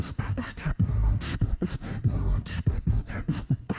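Solo beatboxing into a handheld microphone, amplified through a PA. Quick vocal kick, snare and hi-hat hits in a fast rhythm, with deep bass sounds through the middle.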